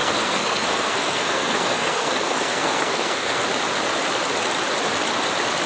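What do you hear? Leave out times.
Water of a shallow stream running steadily over rocks, a constant rushing noise.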